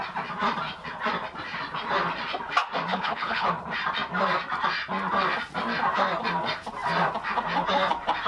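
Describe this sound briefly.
A poultry flock, chickens among them, clucking and calling without pause.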